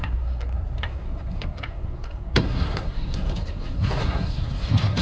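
Scattered metallic clicks and knocks of hand-tool work on a pickup truck's underside, growing busier about halfway through with a sharper knock, over a low steady hum.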